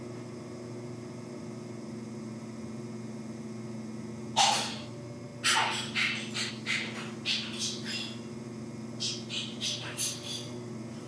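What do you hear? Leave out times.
Electric pottery wheel motor humming steadily.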